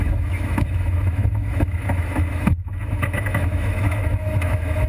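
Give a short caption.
Strong wind buffeting the microphone as a sailboat drives hard through waves, with the rush and splash of water and spray along the heeled hull. A steady low rumble runs throughout.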